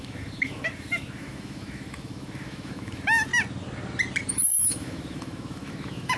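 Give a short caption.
Baby macaque giving short scattered squeaks and chirps while it feeds, with two shrill high squeals among them.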